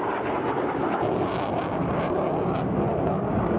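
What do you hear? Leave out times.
Loud, steady jet noise from a Eurofighter Typhoon's twin EJ200 turbofans as the fighter flies a display.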